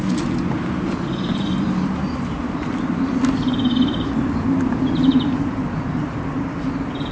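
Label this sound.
animal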